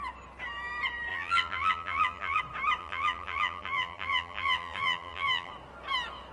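A bird calling in a fast series of short calls, about three a second, each dropping in pitch at its end, for several seconds, with one last call after a short pause.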